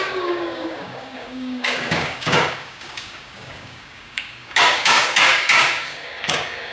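Mechanical keyboard keys being pressed: a couple of sharp clacks, then a quick run of about five clacks and one more after. A brief falling tone is heard at the start.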